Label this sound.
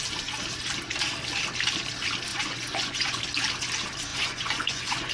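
water tap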